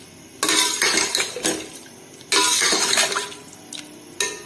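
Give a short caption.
Metal ladle stirring chopped carrots through milk in a metal pot, scraping and clinking against the pot in three bouts of strokes, with the liquid sloshing.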